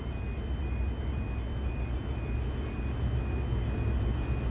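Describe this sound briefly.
A pair of 1960s EMD diesel-electric locomotives approach and grow steadily louder, their engines running with wheels rumbling and clattering on the rails.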